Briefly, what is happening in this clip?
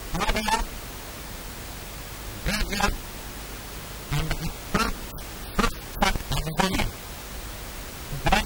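A man speaking into press microphones in short, halting phrases with pauses between, over a steady hiss.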